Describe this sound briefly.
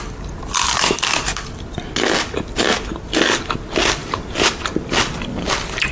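A man kissing and nuzzling a pit bull-type dog's head: a long irregular string of sharp wet lip smacks and mouth clicks, some in quick clusters.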